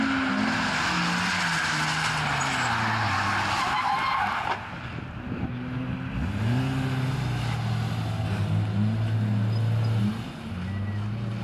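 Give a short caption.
BMW E34 M5 3.8's straight-six engine revving up and down repeatedly as the car drifts.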